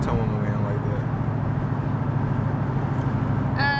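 Steady low drone inside the cabin of a 2020 Dodge Charger Scat Pack Widebody cruising on the road: its 392 (6.4-litre) Hemi V8 and tyre noise.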